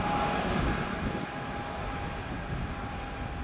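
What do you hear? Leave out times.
Airbus A320neo's CFM LEAP-1A turbofans spooling up to takeoff thrust.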